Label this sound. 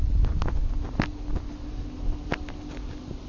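wind noise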